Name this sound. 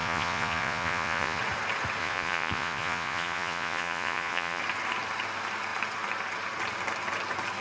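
audience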